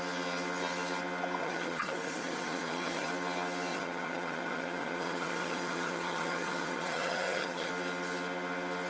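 Homemade drum sander running with a steady hum while a thin wood strip is hand-fed across the spinning sanding drum, rubbing against the abrasive. There is a single sharp click about two seconds in.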